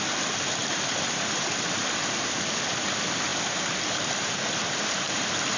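Mountain river rushing over rock ledges in small rapids: a steady, even sound of running water.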